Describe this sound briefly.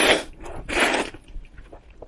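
Close-miked eating: biting into and chewing the meat off a braised drumstick, in clusters of loud mouth sounds with quieter gaps between.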